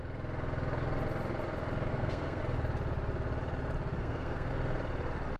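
Motorcycle engine running steadily at low revs as the bike rolls slowly, heard close up from the rider's position. It cuts off abruptly near the end.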